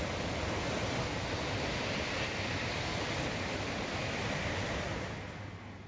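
Shinkansen train passing at speed on the adjacent elevated track: a loud, steady rush that fades away after about five and a half seconds.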